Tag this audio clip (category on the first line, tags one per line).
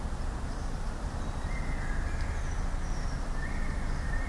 Soundscapes > Nature
Dendrophone
alice-holt-forest
nature
artistic-intervention
data-to-sound
modified-soundscape
raspberry-pi
natural-soundscape
sound-installation
soundscape
weather-data
field-recording